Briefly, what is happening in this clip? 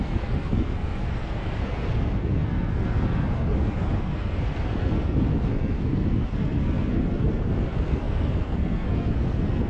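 Loud, steady wind buffeting on an action camera's microphone as a bicycle coasts fast downhill, a low, unbroken rumble.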